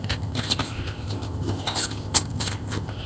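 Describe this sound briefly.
Slotted steel plates of a flat-pack fire pit scraping and clicking against each other as they are worked into their slots by hand.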